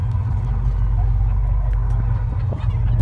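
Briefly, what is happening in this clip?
Passenger ferry's engine drone, a loud, steady low rumble, with a few faint, high gull cries over it.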